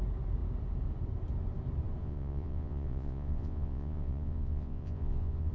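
Truck engine running at low speed, heard from inside the cab: a steady low rumble with a faint even hum.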